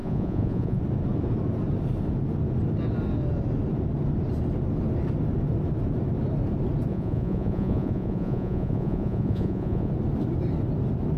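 Steady, low-pitched cabin noise of a Boeing 787 Dreamliner in cruise flight, the constant rumble of engines and airflow heard from a passenger seat.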